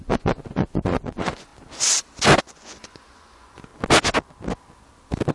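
Handling noise: fingers rubbing and scraping over a phone's microphone in irregular bursts, with a quieter stretch in the middle.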